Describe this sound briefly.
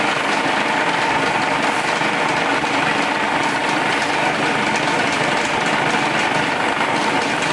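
Electric vibrating table running steadily, shaking a steel mold full of wet concrete to compact it into pig-pen floor slats.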